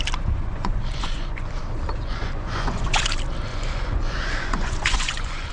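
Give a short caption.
Water sloshing and splashing around a small fishing boat, with wind rumbling on the microphone and scattered short knocks.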